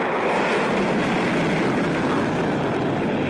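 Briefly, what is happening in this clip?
Jet noise from F-22 Raptor fighters' twin Pratt & Whitney F119 turbofan engines at takeoff power on the runway roll.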